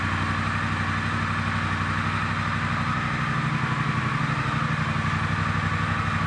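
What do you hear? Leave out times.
The 1200 cc parallel-twin engine of a 2016 Triumph Thruxton R idles steadily.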